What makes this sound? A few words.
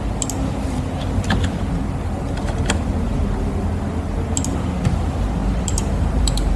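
computer mouse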